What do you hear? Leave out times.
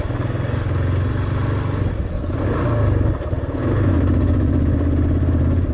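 Kawasaki KLR650's single-cylinder four-stroke engine running under load while climbing a rough dirt road, its note rising and falling with the throttle.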